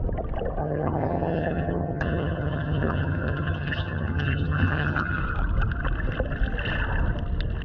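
Muffled underwater noise picked up by a camera held beneath the surface: a dense, steady rumble with gurgling and swirling water as the camera moves through the sea.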